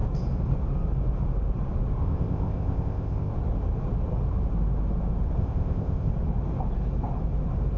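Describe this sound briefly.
Cabin noise of an MTR East Rail Line R-train running at about 110 km/h.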